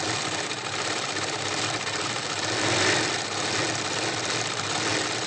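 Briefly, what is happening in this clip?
Sewing machine stitching fast and steadily as fabric in a wooden hoop is moved under the needle for free-motion embroidery.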